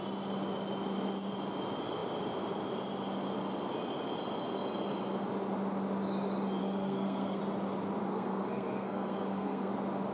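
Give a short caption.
E5 series Shinkansen train rolling slowly alongside the platform and braking to a stop.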